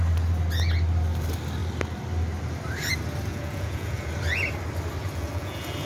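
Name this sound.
cockatiel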